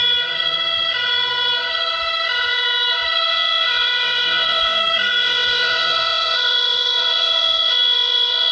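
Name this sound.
siren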